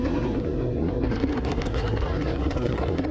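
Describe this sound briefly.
Sport motorcycle engine running under way, with heavy wind rushing over the microphone.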